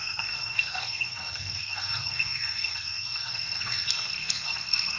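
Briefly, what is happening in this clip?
Steady high-pitched insect drone, held on several even tones.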